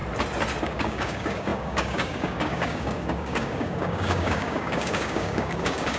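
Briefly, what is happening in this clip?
Train running with a steady, continuous clatter of wheels on track.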